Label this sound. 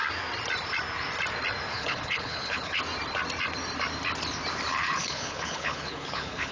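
duck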